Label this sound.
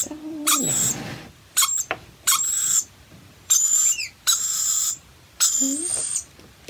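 lorikeet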